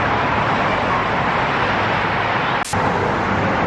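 Steady, loud vehicle and traffic noise, with one sharp click about three seconds in.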